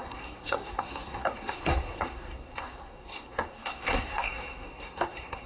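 Table tennis rally: the ball clicking sharply off the rackets and the table in quick, irregular succession, about a dozen hits, the loudest about one and a half seconds in.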